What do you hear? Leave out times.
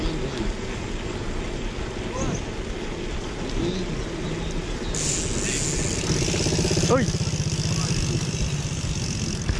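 Steady low rumble of wind buffeting and tyre rolling noise picked up by a bicycle-mounted action camera while riding on tarmac at about 16 km/h, with faint voices of other riders.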